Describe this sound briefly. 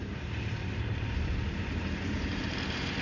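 Sangi Railway ED45 electric locomotive slowly approaching, its low hum and running noise growing steadily louder as it draws near.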